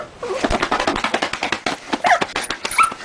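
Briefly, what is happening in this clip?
Small dog making un-doglike screeching, squealing and growling noises while a hand wrestles with it: strings of short, high calls that bend up and down in pitch, broken by brief pauses.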